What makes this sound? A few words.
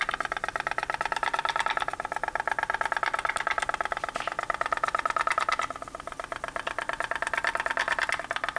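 pop-pop boat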